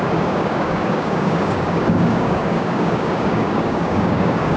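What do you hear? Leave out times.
Loud, steady rushing noise of heavy rain.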